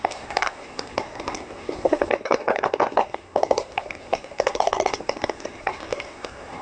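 Fingers and fingernails tapping and clicking on a cardboard iPhone 12 Pro Max box as it is handled, in quick flurries of sharp clicks.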